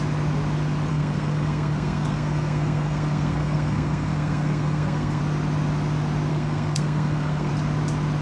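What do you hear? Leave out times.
Hot air rework gun blowing steadily onto a phone circuit board, a constant fan hum, heating the solder to free the SIM card slot. A few short clicks break in now and then.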